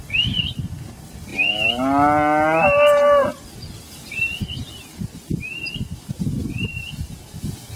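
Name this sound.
calf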